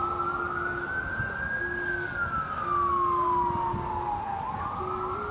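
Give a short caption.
Emergency vehicle siren sounding a slow wail: the pitch climbs quickly.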